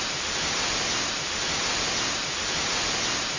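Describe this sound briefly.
Television static.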